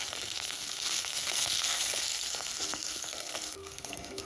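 Whole spices and green chilies crackling and hissing as they are roasted in a kadai and stirred with a spatula. The sizzle breaks off near the end.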